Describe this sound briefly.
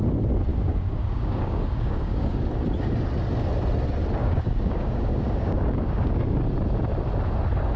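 Wind buffeting the microphone of a camera moving at road-cycling speed: a loud, steady rumble.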